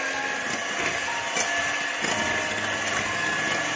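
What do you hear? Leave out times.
Electric hand mixer whisking eggs at medium speed.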